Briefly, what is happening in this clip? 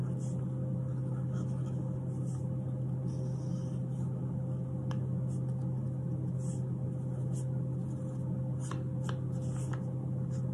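Pen drawing on a sheet of folded paper: many short, scratchy strokes scattered throughout, over a steady low hum.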